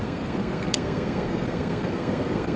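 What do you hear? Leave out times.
Manual metal lathe running, spinning a drill-rod alignment pin in its three-jaw chuck while a tool bit cuts it.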